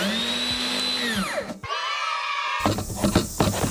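Festool TSC 55 cordless track saw motor triggered with no cut: it spins up with a rising whine, holds for about a second, and winds down. A brief burst of higher whirring follows, then several clicks and knocks as the saw is handled.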